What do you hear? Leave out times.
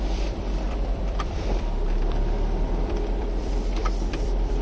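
Road and engine noise heard inside a moving Citroën XM's cabin: a steady low drone, with a few small clicks and rattles scattered through it.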